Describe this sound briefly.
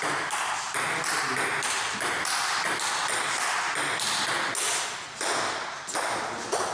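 Table tennis rallies: the ball clicking in quick succession off the bats and the table, with the clicks ringing in a bare, echoing room.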